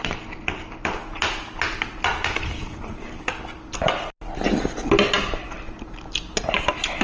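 A wooden spoon scraping and knocking against a yellow metal lunchbox tray, a run of quick scrapes and clicks while the last rice is gathered up.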